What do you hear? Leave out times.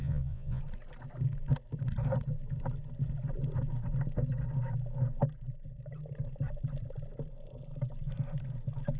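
Underwater sound through an action camera's waterproof housing: a continuous low rumble with scattered clicks and knocks as a diver swims with a pole spear.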